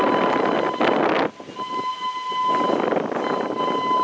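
Steam locomotive whistle: one long blast, a short break about one and a half seconds in, then a second long blast, over the rushing noise of the moving train.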